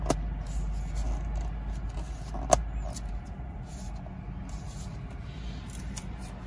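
Plastic lid pressed back onto a paper hot-drink cup: two short clicks, the louder one about two and a half seconds in, over the steady low hum inside a car.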